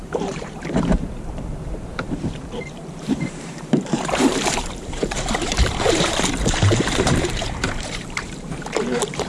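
Water splashing as a hooked smooth-hound shark thrashes at the surface beside a kayak, mixed with rustles and knocks of handling against the hull; a sharp knock about three and a half seconds in.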